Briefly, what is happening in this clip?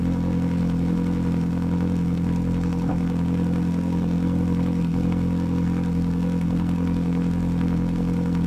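Ferrari 458 Challenge's flat-plane-crank 4.5-litre V8 idling steadily, heard close at its twin exhaust tips.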